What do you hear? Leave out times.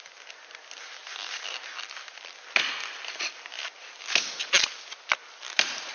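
Hatchet chopping and splitting wood: irregular sharp strikes of the blade into the wood, some in quick clusters, with the wood cracking.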